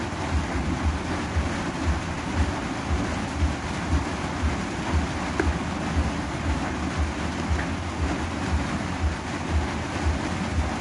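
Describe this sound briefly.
A cleaver chopping eggplant on a plastic cutting board, many soft irregular taps, over a steady rushing noise.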